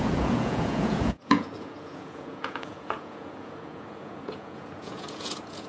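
Steady rustling hiss of thin cloth being handled close by, cutting off abruptly about one and a half seconds in. After that come quieter, scattered light rustles and taps of paper being handled.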